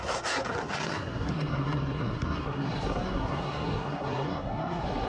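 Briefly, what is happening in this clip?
Wind buffeting the microphone high in a palm crown.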